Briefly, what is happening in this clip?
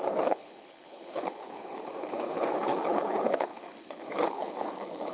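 Skateboard wheels rolling over rough concrete, a continuous gritty rumble broken by a few brief dips and sharp knocks.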